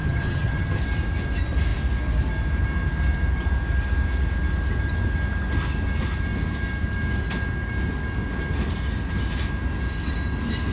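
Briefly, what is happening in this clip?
Freight cars of a slow CN train rolling past, wheels clacking over the rail joints and diamond crossing, with a thin steady wheel squeal.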